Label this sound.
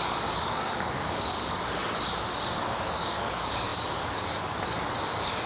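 animal chirping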